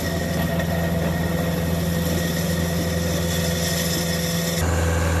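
CAT 259D3 compact track loader's diesel engine running steadily while it drives a hydraulic power rake over gravel: a steady low hum with a few held tones. It gets louder about four and a half seconds in.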